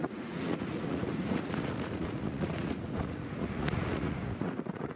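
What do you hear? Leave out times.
Strong wind buffeting the microphone over the jet engine noise of an Airbus A320 landing on a wet runway and rolling out.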